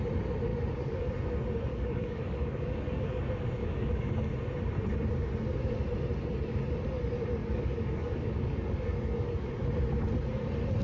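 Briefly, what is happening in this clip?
Steady road rumble and tyre noise heard from inside the cabin of a moving car.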